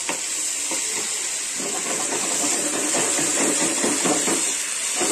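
Tadka masala of onion, tomato and green chilli sizzling steadily in oil in a metal karahi, stirred with a metal spoon that clicks against the pan a few times.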